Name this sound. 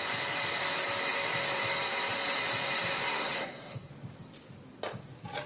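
small motor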